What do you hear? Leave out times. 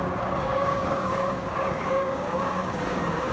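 Several H1 Unlimited hydroplanes racing at full speed, their turbine engines giving a loud, steady, high whine over a rushing noise.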